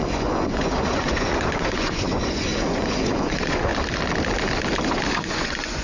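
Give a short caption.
Steady rumble of a mountain bike being ridden on a dirt trail: wind buffeting the camera microphone and tyres rolling over the ground, with small clicks and rattles.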